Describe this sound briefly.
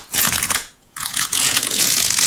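Crinkling and crackling of paint-covered masking strips being peeled off a painted stone. It comes in a few bursts.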